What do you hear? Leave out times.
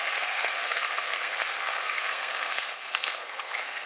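Glass noodles, pork, onion and peppers stir-frying in a spicy sauce in a frying pan.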